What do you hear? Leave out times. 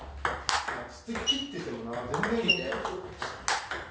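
Table tennis ball being struck by paddles and bouncing on the table, a quick series of sharp clicks, with a man talking over them.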